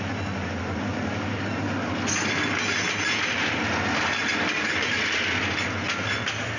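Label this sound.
train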